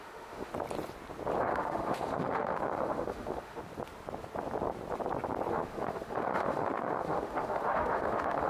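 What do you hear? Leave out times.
Wind rushing and buffeting over the camera microphone.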